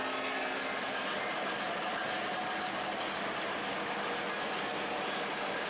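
O-gauge model trains running on three-rail track: a steady clatter of metal wheels and motors.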